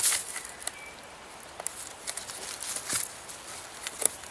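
Hands lashing three sticks together with bank line over dry leaves: rustling and scraping of cord, wood and leaves, with a couple of sharp clicks about three and four seconds in.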